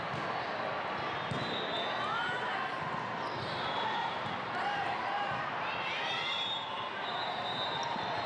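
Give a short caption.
Indoor volleyball hall din: many overlapping voices from players and spectators, volleyballs being hit and bouncing on the hard court, and short high squeaks of shoes on the floor scattered throughout.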